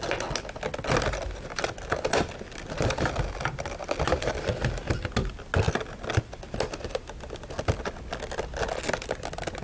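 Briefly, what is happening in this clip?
Hard clear plastic Rubik's cube display boxes being handled: scattered clicks and taps with light crinkling as the boxes are lifted, moved and set down.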